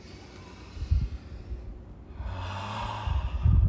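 A man breathing deeply close to the microphone in a breathwork exercise: a soft inhale, then from about halfway a louder, forceful exhale through the mouth, a detoxifying breath. Low thumps on the microphone come with it, loudest near the end.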